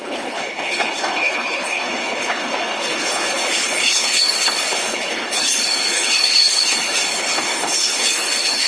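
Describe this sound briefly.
A Class 390 Pendolino electric train runs past with its wheels squealing.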